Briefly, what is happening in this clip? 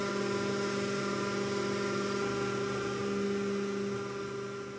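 Makera Carvera desktop CNC mill isolation-milling traces into a copper-clad PCB, its spindle and dust-extraction vacuum running as a steady whine with a hiss of airflow.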